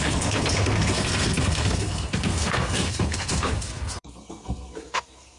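Rapid scrabbling and clattering of a cat's claws and body on a tile floor as it leaps and twists. It cuts off suddenly about four seconds in, and a single sharp click follows about a second later.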